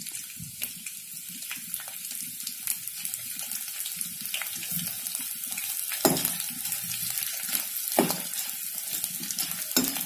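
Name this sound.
frying food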